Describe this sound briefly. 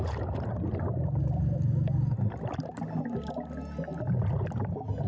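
Underwater sound heard by a diver's camera: a steady low drone.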